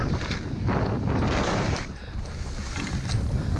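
Wind buffeting a GoPro's microphone during a fast ski descent, with skis hissing and scraping through snow in repeated swells as the skier turns.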